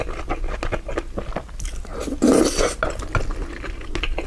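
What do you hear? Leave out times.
Close-miked chewing and wet mouth sounds of a person eating a soupy rice and noodle stew from a wooden spoon.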